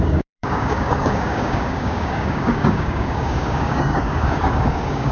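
Steady road traffic noise, cars running past on a busy road, broken by a brief cut to silence about half a second in.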